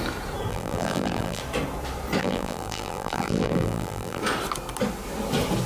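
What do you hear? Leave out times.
Irregular knocks and clicks.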